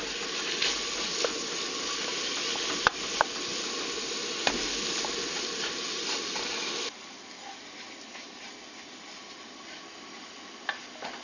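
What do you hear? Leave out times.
Chopped salt beef, potatoes, turnip, chicken and broccoli frying in butter in a metal pot, sizzling loudly from the moment they go in, while a wooden spoon stirs them, knocking and scraping against the pot.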